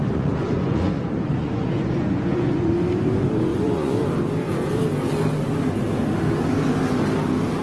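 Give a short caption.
A pack of winged 305 sprint cars racing on a dirt oval, their V8 engines running loud and continuously, the engine notes rising and falling as cars pass.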